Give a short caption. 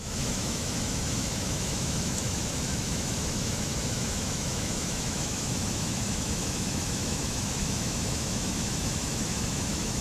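Water cascading over rocks in a boulder-strewn mountain stream, a steady rushing hiss.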